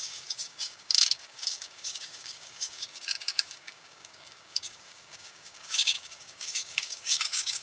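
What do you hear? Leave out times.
Colored copy paper being creased and shaped by hand into an origami dog: irregular spells of crinkling and small crackles.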